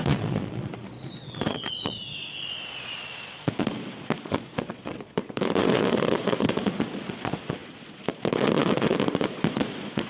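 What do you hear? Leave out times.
Senatore Fireworks display.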